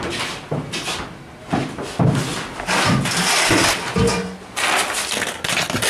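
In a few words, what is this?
door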